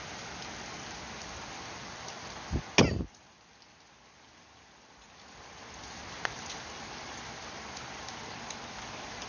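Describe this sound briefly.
Steady rain falling on the street and nearby surfaces.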